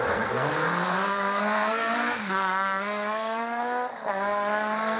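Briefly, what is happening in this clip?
Rally car engine revving hard.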